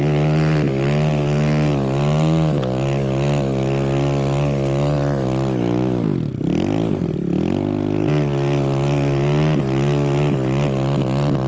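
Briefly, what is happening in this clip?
Kawasaki KLX140RF dirt bike with a 170cc big-bore kit and BBR D3 exhaust.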